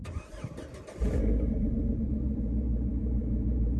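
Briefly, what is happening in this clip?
Pickup truck engine started.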